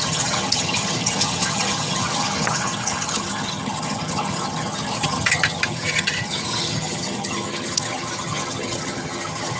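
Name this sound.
background noise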